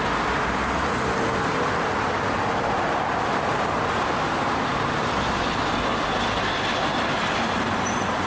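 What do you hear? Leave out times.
Steady city street traffic noise, an even wash of road sound that eases slightly in level over the stretch.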